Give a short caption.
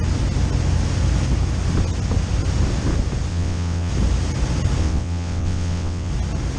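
Wind buffeting the microphone over the rush of a motor yacht's foaming wake at speed, with a steady low rumble underneath.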